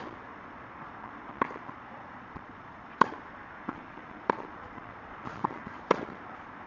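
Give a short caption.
Tennis balls struck with a racket.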